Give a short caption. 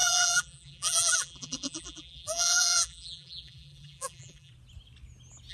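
Newborn goat kid bleating.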